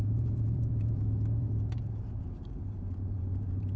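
Steady low engine drone heard inside a car's cabin. A little past halfway it dips briefly and settles at a slightly lower pitch.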